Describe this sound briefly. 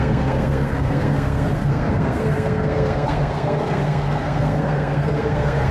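Başak 2075 DKK tractor's diesel engine running steadily under load, heard from inside the cab, while it pulls a disc harrow.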